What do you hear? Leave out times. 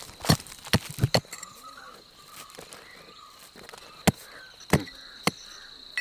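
Holes being dug in dry red soil by hand with a small tool: irregular sharp knocks and scraping of the ground being broken and scooped.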